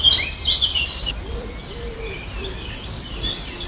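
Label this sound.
songbird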